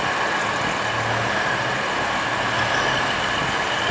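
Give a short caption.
Diesel multiple unit idling while stationary.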